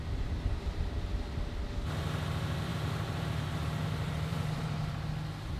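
Fishing boat's engine running under way, a low rumble with wind and water hiss. About two seconds in the sound changes suddenly to a steadier, slightly higher hum with more hiss.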